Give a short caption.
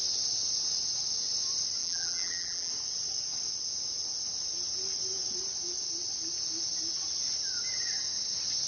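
Steady, high-pitched drone of an insect chorus, unbroken throughout.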